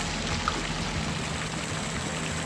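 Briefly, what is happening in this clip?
Fountain water splashing and falling into its pool: a steady, even rushing noise, with a faint low hum underneath.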